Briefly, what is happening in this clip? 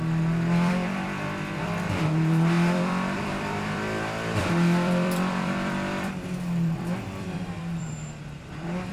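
Heard from inside the cockpit, a TCR touring car's turbocharged four-cylinder engine runs at racing pace.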